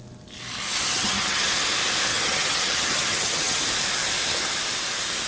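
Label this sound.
sizzling pan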